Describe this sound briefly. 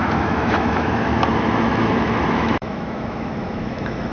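Motor vehicle running.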